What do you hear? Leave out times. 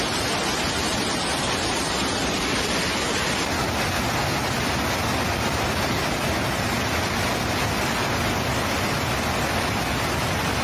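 Swollen, muddy flood torrent rushing in a loud, steady, unbroken noise of moving water.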